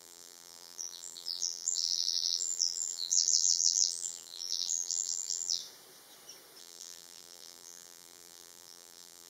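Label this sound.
songbird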